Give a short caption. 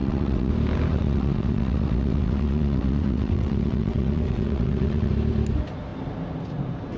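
Sport motorcycle engine slowing down.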